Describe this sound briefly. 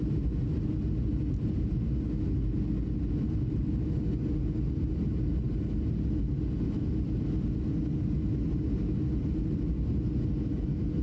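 Steady cabin drone of a Boeing 737-700 heard from a window seat over the wing: CFM56-7B turbofan engine noise and airflow, deep and even.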